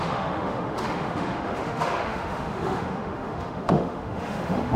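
Ice hockey play: a steady hiss of skates on the ice and rink noise, broken by sharp clacks of sticks and puck about one, two and four seconds in and a quick pair near the end, the last ones the loudest.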